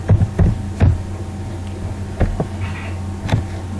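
Computer keyboard keys clicking as a short line of code is typed: about six sharp keystrokes at uneven spacing, the loudest about a second in, over a steady low hum.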